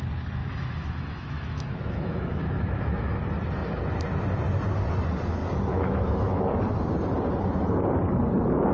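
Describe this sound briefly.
Ballistic missiles' rocket motors roaring after launch: a loud, continuous deep rumble with a hiss on top, slowly growing louder.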